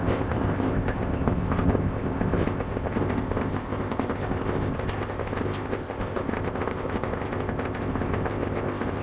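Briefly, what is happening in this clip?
Many fireworks exploding at once, their bangs running together into a steady rumble with sharper cracks scattered on top.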